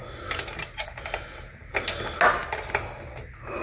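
Socket ratchet clicking in short runs as a bolt is run in, with two sharper metallic knocks about two seconds in.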